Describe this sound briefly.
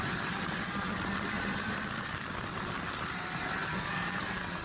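Snowmobile engine running under way, its pitch rising and easing a little with the throttle.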